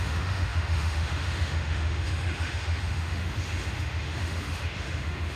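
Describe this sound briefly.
Norfolk Southern intermodal freight train rolling past.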